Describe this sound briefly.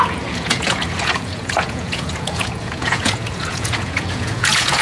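Water splashing and trickling in a metal bowl as chopped vegetables are dropped in and stirred by hand, in three short bursts with small knocks between.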